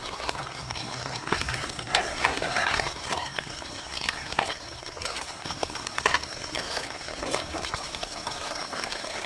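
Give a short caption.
Spare ribs simmering in a thick sauce in a black pan, bubbling and sizzling steadily.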